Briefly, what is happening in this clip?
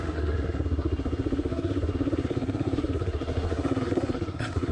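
Vehicle engine running with an even pulsing beat.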